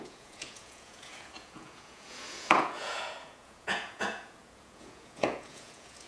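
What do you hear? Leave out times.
Kitchen knife slicing raw goose breast into strips on a cutting board.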